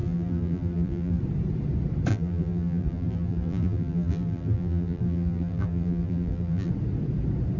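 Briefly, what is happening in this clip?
Steady low rumble in the cabin of an Airbus A380-800 climbing out after takeoff: engine and airflow noise, with a few faint clicks.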